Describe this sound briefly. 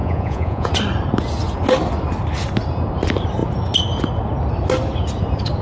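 Tennis ball being struck by rackets and bouncing on a hard court during a rally.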